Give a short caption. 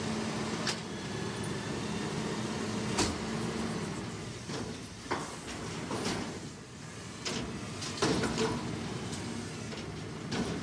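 Autocar ACX garbage truck's natural-gas engine running up to drive the Heil front loader's hydraulics, with a steady drone that comes and goes as the arms work. A dumpster held over the hopper is being emptied, and the steel container and arms make repeated loud clanks and bangs.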